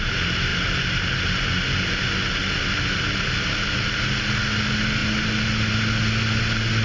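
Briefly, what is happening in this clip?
Audi Quattro A2 Group B rally car's turbocharged five-cylinder engine running hard at racing speed, heard onboard over a steady loud hiss.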